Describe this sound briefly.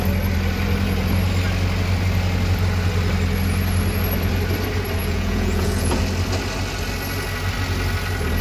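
A heavy construction machine's diesel engine running steadily with a low, even drone.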